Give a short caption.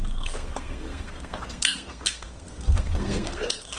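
Close-miked eating by hand: chewing and wet mouth smacks, with many short clicks and small knocks of fingers and food against the table and bowl.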